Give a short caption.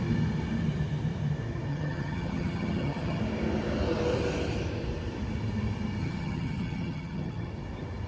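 Avanti West Coast Class 390 Pendolino electric train approaching and running along the platform.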